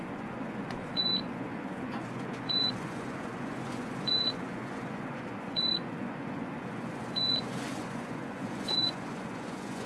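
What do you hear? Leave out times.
Bedside patient monitor giving its heart-rate beep.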